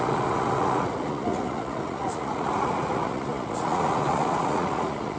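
Mercedes-Benz fire engine's diesel engine running as the truck creeps forward at low speed, with two brief hisses of air about two and a half and three and a half seconds in.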